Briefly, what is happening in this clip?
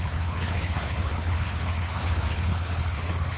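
Small engine of a cart-mounted sugarcane juice machine running steadily with a low, even hum.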